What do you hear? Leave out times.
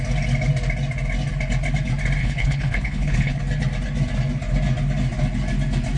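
1971 Mercury Cougar XR7's V8 engine idling steadily, a low, even exhaust note.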